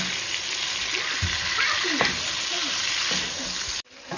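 Shrimp and grated ginger sizzling in hot oil in a frying pan while being stirred with a wooden spoon. The sizzle is steady and cuts off suddenly about four seconds in.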